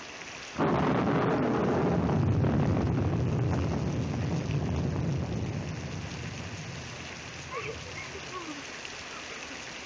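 Heavy rain falling steadily, with a sudden clap of thunder about a second in that rumbles and slowly fades away over the next several seconds.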